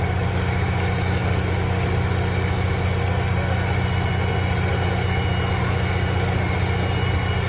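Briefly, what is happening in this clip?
Diesel engine idling with a steady low drone, most likely the locomotive of the MARC commuter train standing at the station.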